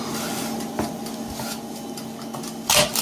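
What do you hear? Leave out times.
Chef's knife chopping carrot on a cutting board.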